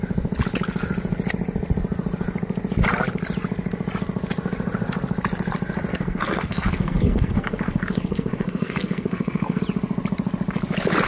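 Feet wading and sloshing through the muddy water of a flooded rice paddy, with a few louder splashes, over the steady drone of a small engine running.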